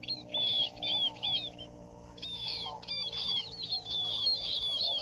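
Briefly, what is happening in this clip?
Munias chirping and twittering in fast, densely repeated high calls, with a few brief pauses.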